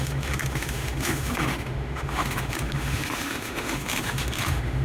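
Dry palm frond rustling and crackling as it is handled and pushed into place against the sand and plastic sides of a reptile tub: irregular short crackles and clicks over a low steady hum.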